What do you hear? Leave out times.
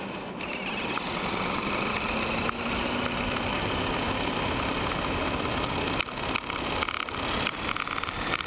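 Traxxas Summit RC monster truck driving on asphalt, heard from a camera riding on the truck: a steady rush of tyre and wind noise with an electric motor whine that rises and falls in pitch with speed.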